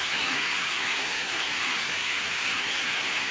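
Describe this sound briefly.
Steady splashing and rushing of a tiered cascade fountain, water jetting from its sculptures and spilling over broad stone steps.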